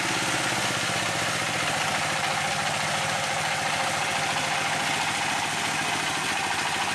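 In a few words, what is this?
diesel engine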